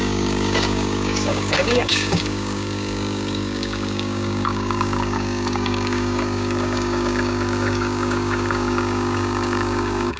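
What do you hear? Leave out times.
Nescafé Dolce Gusto capsule coffee machine's pump humming steadily as it brews a capsule into a mug.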